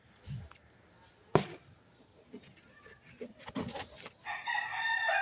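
A few soft clicks and one sharp tap, then, about three-quarters of the way in, a rooster starts crowing: one long call of several stacked tones that is the loudest sound here.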